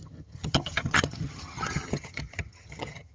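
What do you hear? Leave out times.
A screwdriver and gloved hands working at the plastic pollen filter housing under a car's dashboard: irregular clicks, scrapes and rattles of metal on plastic.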